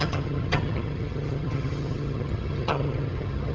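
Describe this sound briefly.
A handful of light clicks and taps as a gloved hand works a small tool at the Trans Am's power antenna mount.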